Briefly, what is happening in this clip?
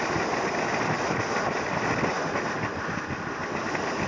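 Steady rush of wind over the microphone of a camera on a moving motorcycle, with the ride's road and engine noise underneath, unchanging throughout.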